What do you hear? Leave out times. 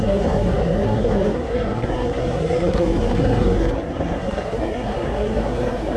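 Small off-road mini bike engine running under way on a dirt trail, its revs stepping up and down several times as the throttle is opened and eased off.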